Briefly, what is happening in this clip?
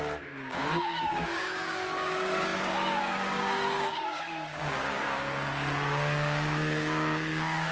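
Racing car engines running hard at speed, their note rising and falling.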